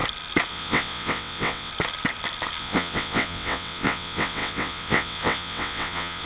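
Mouth clicks made with the lips and tongue in a beatbox rhythm, about three to four a second, over a faint steady hum.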